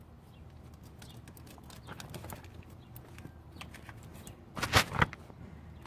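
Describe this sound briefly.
Hard plastic of an old coolant temperature sensor being snapped off by hand.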